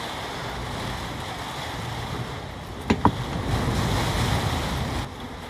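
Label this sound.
metal parts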